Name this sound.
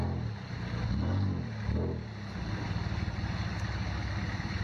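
vehicle engine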